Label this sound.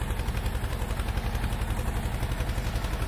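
tractor engine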